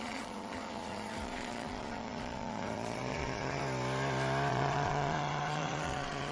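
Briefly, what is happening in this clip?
Gas-powered stick edger running at high revs as its blade cuts the overgrown grass edge along a concrete driveway, its pitch wavering a little.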